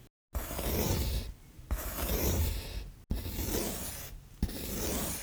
Sound effects > Objects / House appliances
Pencil stroke wide
Pencil scribbles/draws/writes/strokes in wide motions.
draw, pencil, write